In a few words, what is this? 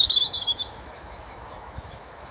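songbird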